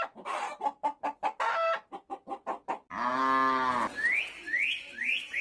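Hens clucking in quick, short, pitched calls. About two and a half seconds in comes one long, drawn-out farm-animal call. Then a bird gives rising chirps that speed up into a trill.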